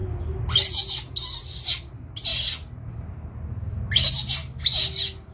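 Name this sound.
monkey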